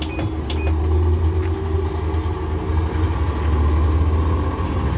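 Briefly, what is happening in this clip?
Homemade belt-driven metal lathe running.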